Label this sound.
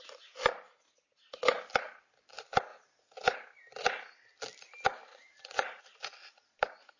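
frying pan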